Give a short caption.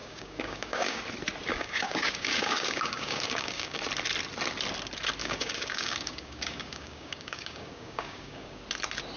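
Plastic wrapping crinkling as a new filter is unwrapped by hand.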